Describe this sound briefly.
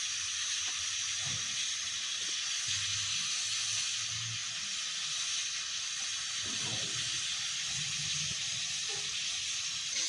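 Steady hiss of steam escaping from a pressure cooker at pressure.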